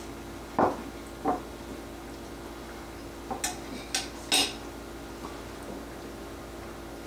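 A fork clinking on a ceramic plate as the plate is set down on a wooden counter: a few sharp clinks, the loudest about four seconds in. Just before them, a short hummed "mm" while chewing.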